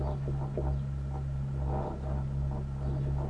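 Steady low hum of a gondola cable-car cabin running along its cable, heard from inside the cabin, with a faint pulsing undertone and faint scattered ticks.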